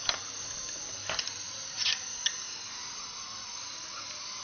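Metal tongs clicking and tapping against a small dyed marble tile, a handful of short sharp taps in the first two and a half seconds, over a steady hiss.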